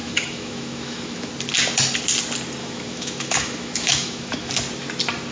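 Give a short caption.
Crab leg shells cracking and snapping as they are broken apart by hand: scattered sharp cracks.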